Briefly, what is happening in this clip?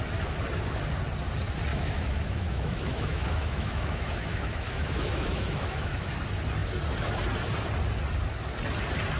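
Lake waves washing up and breaking on a concrete boat ramp.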